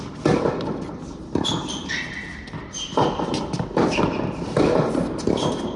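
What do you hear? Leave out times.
Tennis rally on an indoor hard court.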